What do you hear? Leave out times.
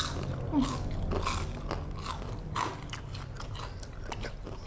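Two people biting and chewing crisp fried Indonesian street snacks (sempol ayam on skewers and small fried balls): irregular crunches and chewing.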